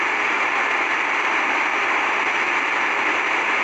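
Steady, even hiss of background noise with nothing else in it.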